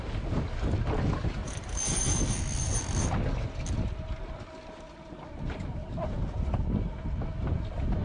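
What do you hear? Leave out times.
Wind buffeting the microphone aboard a small sailing yacht.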